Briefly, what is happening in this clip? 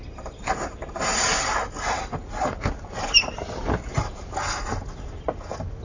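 A pop-up camper's roll-out awning being set up by hand: scattered clicks and knocks from its metal arms.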